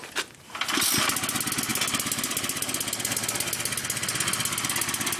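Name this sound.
wood splitter engine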